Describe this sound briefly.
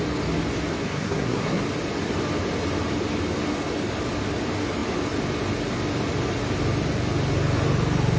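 Road traffic passing on the street.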